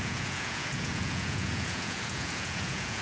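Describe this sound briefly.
Heavy tropical downpour hissing steadily.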